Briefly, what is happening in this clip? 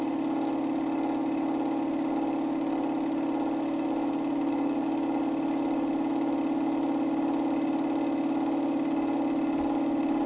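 Rotor of a bench-top generator-coil test rig spinning at about 1,065 rpm, giving a steady mechanical hum.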